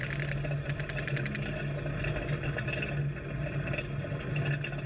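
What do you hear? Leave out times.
Engine of a military side-by-side all-terrain vehicle running as it drives along a dirt track, heard up close from its hood: a steady drone with occasional sharp knocks and rattles.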